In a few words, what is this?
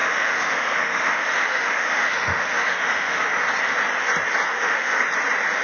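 applause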